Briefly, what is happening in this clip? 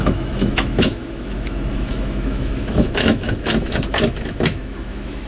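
Scattered metal clinks and knocks in short clusters as a generator's mounting brackets and a stainless steel drip tray are shifted and lined up by hand, over a steady low hum.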